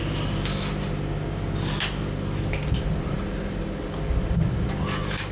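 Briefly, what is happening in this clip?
A paring knife peeling an apple by hand, with scattered light scrapes and clicks over a steady low hum.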